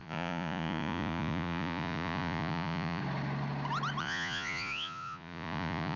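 Motor vehicle engine running at a steady hum, broken off sharply twice by edits. About three and a half seconds in comes a quick run of rising whoops, like a siren or alarm.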